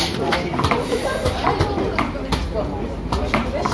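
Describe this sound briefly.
Indistinct voices calling out across an outdoor football pitch during play, with scattered short, sharp knocks.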